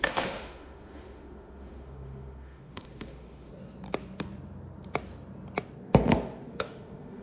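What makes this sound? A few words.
kitchen utensils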